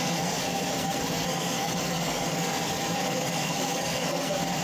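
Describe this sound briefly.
Log band sawmill running with a steady mechanical hum and whir: the electric motor, belt drive and band saw going continuously while a large log rides on its rail carriage.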